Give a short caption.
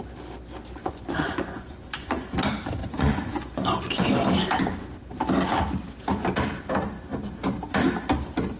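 Irregular rubbing and scraping with scattered clicks as a garbage disposal unit is twisted and pushed against its sink mounting ring, trying to make it catch and lock on. It does not seat.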